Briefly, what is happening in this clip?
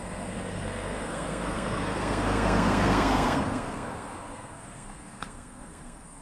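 Two cars pass one after the other, each rising and fading.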